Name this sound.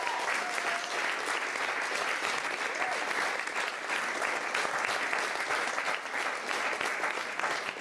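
audience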